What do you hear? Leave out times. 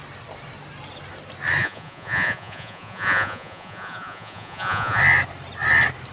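A crow cawing.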